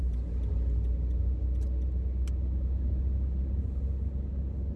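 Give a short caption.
Car engine and tyre noise heard from inside the cabin while driving: a steady deep rumble.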